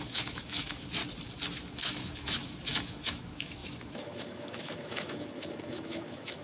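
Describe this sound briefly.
Disposable-gloved hands squeezing and kneading mashed potato and potato-starch dough: soft, irregular clicks and crackles from the gloves working the dough.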